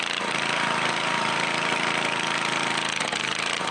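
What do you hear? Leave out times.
Briggs & Stratton engine of a portable generator running under load from a plugged-in hair dryer, whose motor whine follows the engine.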